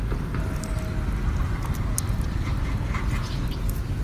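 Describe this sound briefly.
Scattered small clicks and taps of snail shells and hollow clay bricks being handled, over a steady low rumble.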